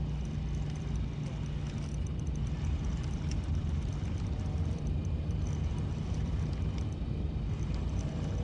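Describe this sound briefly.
Steady low engine rumble.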